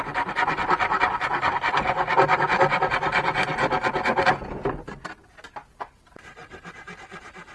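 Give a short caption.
A tool scraping on wood, rough and continuous.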